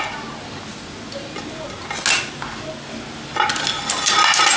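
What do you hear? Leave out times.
White ceramic plates and a bowl clinking and knocking against each other and the work surface while food is moved between them: a string of sharp clinks with brief ringing.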